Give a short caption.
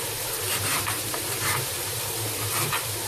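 Kitchen knife mincing parsley on a plastic cutting board.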